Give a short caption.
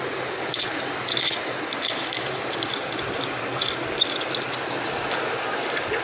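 Light clicks and metallic clinks of a fishing lure being handled in the hands: treble hooks and split rings tapping against each other and the hard plastic body.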